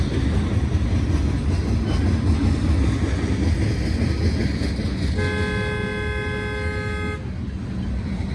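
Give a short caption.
CSX mixed freight train rolling steadily past a grade crossing.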